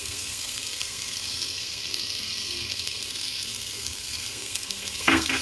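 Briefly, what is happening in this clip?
Chopped vegetables sizzling in hot oil in a kadhai on a high flame, a steady hiss.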